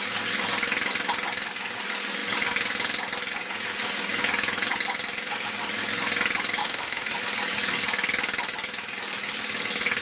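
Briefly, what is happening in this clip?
Small minibike engine running at a raised idle, set on the idle screw, while the riderless bike turns tight donuts.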